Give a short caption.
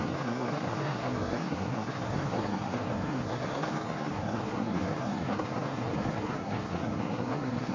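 Harley-Davidson V-twin motorcycle cruising steadily at road speed, its engine and tyre noise mixed with wind rushing over the microphone.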